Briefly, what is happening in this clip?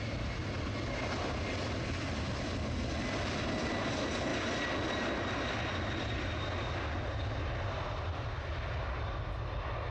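Heavy jet airliner's engines spooling up to takeoff power.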